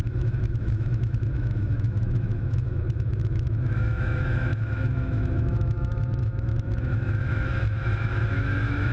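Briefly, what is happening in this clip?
BMW E36 328i's straight-six engine heard from inside the cabin at full throttle.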